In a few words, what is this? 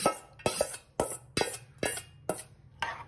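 spoon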